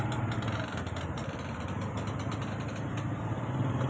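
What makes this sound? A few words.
motorcycle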